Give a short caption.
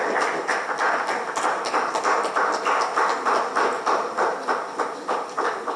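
An audience applauding.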